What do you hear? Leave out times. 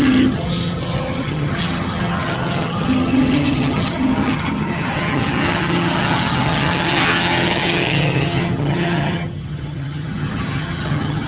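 Off-road race trucks and buggies running hard on a dirt track, their engines revving up and down over the rumble of tires and dirt.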